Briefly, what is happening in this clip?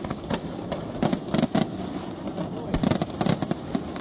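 Aerial fireworks display.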